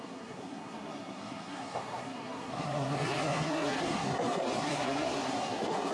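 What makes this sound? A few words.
train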